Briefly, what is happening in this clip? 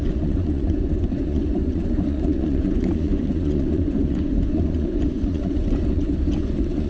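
Steady rumbling rush of riding a bicycle: wind buffeting the microphone, with the tyres rolling on a concrete path.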